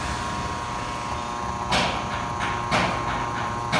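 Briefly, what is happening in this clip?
Automatic transmission fluid exchange machine running mid-exchange, its pump giving a steady electrical hum with a few steady tones.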